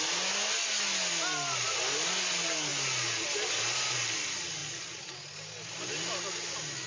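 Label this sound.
4x4 engine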